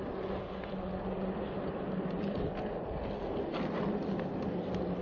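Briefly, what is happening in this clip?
Electric bike riding along.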